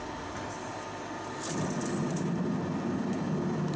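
Skew rolling mill running as its rolls form a red-hot billet into a preform: a low, steady mechanical rumble that comes in about one and a half seconds in.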